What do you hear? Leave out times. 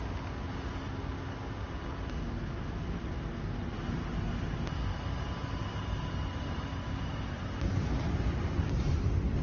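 Steady low rumble and hum of a passenger ferry's engines and ventilation, heard inside the ship's corridors.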